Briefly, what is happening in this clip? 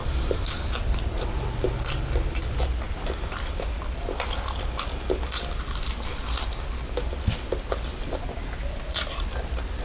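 Close-miked eating sounds: chewing and wet mouth clicks, with scattered small crunches and crackles.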